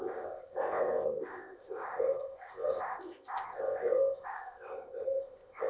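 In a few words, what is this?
dog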